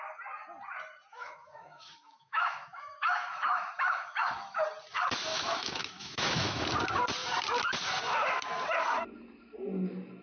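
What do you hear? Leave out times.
A pack of hunting dogs yelping and barking in rapid, overlapping cries, the sound of dogs giving chase on a wild pig's trail.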